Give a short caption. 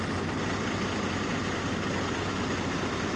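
Tata Hitachi 200 excavator's diesel engine running steadily at a rock quarry face.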